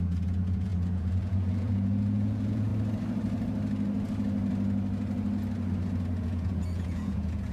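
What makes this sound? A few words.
car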